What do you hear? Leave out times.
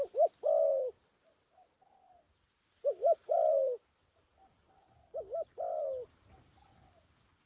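Spotted dove cooing.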